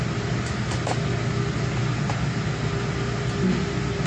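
A small screwdriver driving screws into a laptop's bottom cover: a few light, separate ticks over a steady background hum.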